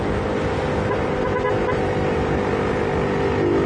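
Vehicle engine running with road noise, with a few short high beeps about one to one and a half seconds in and a louder engine hum setting in near the end.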